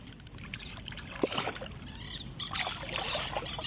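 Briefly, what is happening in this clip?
Irregular rustling and scuffing of footsteps through dry weeds and dirt.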